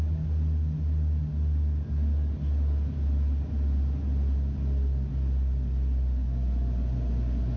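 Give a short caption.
Cabin drone of a Bombardier Dash 8-Q200's Pratt & Whitney Canada PW123 turboprop engines and propellers in climb, heard next to the engine.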